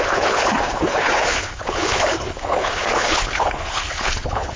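Irregular splashing and swishing through shallow water and wet grass as a hooked peacock bass is hauled ashore.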